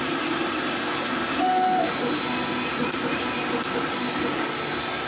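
Lock pick working the pins of a CISA rim cylinder under tension: two faint clicks a little under a second apart over a steady background hiss, with a brief hum about one and a half seconds in.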